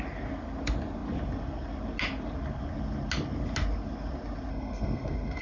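Small sharp clicks from the switches and push-buttons of a Boeing 737 cockpit clock being worked by hand: about seven in all, the loudest about two seconds in and three in quick succession near the end as the CHR button is pressed, over a faint steady hum.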